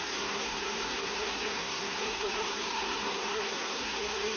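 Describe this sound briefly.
Large vertical band sawmill running, its blade cutting lengthwise through a big log as it is fed past. A loud, steady machine noise with a constant whine.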